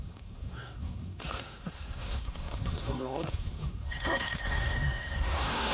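Wind buffeting the microphone as a low rumble, with a sharp click about one and a half seconds in and a brief voice in the middle. Near the end a steady high whine starts and hiss builds under it.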